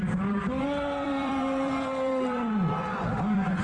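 A man's raised voice calling out, holding one long drawn-out note for about two seconds before it drops away.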